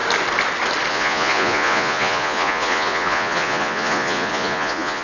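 Audience applauding: steady clapping from a crowd that fades slightly near the end.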